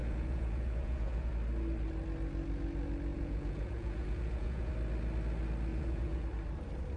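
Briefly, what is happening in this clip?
Inside the cabin of an Optare Solo SR midibus on the move: the engine and driveline drone steadily.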